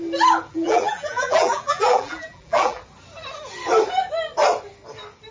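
A dog barking repeatedly, about seven short barks spaced roughly half a second to a second apart.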